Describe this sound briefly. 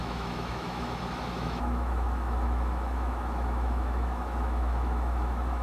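Whirlpool Duet Steam front-load washing machine in its spin cycle at the maximum 1300 RPM spin speed: a steady hum and whir of the fast-spinning drum.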